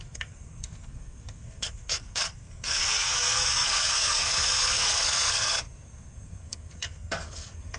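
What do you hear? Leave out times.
Sharp metal clicks and clinks of a socket extension working on bolts under the truck.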